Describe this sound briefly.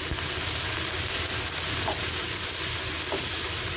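Chopped onion and bell pepper sizzling in a nonstick wok as they are stirred and tossed with a wooden spatula, with light taps and scrapes of the spatula against the pan.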